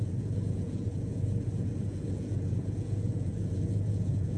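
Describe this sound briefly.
Iveco Stralis 570XP truck engine droning steadily at motorway cruise.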